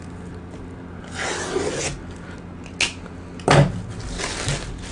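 A letter opener slitting the shrink-wrap plastic on a package: a short soft slicing hiss about one and a half seconds in, then a sharp click and a louder knock.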